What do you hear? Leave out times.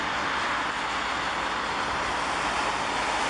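Airliner jet engines running.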